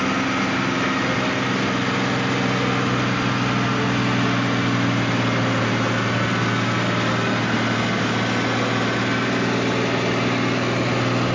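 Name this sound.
jeep engine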